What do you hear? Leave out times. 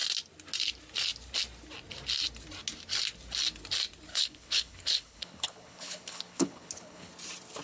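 Spice jars shaken over raw beef slices.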